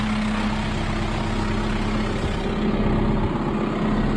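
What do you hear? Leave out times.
Kubota tractor's diesel engine running steadily as the tractor is driven, heard from the operator's seat, with a couple of small clicks and knocks along the way.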